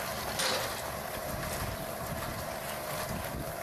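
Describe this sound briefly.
John Deere 6110 tractor running with an International Harvester 440 baler and McConnel bale packer working behind it, a steady machine hum with occasional clanks from the baling and packing mechanism.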